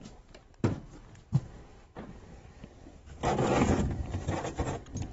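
Handling and movement noises: two light knocks in the first couple of seconds, then a louder rustling scrape about three and a half seconds in as a person climbs a step stool and reaches into an overhead cabinet.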